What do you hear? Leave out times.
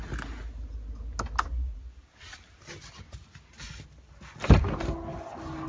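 Handling noise and small clicks inside a pickup cab.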